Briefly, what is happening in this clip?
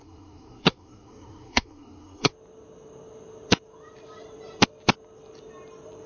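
About ten sharp, loud clicks at uneven intervals, some coming in quick pairs, over a steady high thin tone and a low hum.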